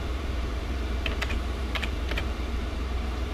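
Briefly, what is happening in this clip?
Typing on a computer keyboard in several short bursts of rapid key clicks with pauses between, over a steady low hum.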